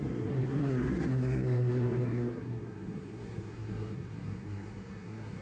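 A motor vehicle's engine passing close by, growing louder to a peak about one and a half seconds in, then easing off to a lower steady running sound.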